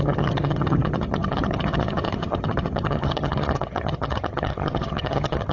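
Coconut-cream fish curry simmering in a pan: a dense, irregular patter of small pops and crackles from the bubbling gravy.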